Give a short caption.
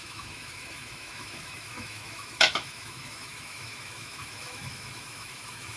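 Prawns sizzling gently in white wine and garlic in a wide pan, a steady hiss, while a wooden spatula stirs them and knocks against the pan now and then.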